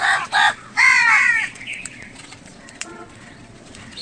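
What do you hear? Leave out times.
A flock of house crows cawing.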